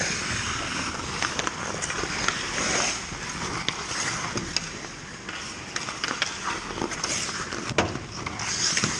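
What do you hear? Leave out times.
Ice hockey skates carving and scraping on the ice, with frequent short sharp clacks of sticks and pucks, and players' indistinct shouts echoing in the rink.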